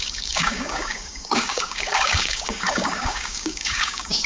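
Water splashing and trickling in irregular strokes, with a sharper splash about one and a half seconds in.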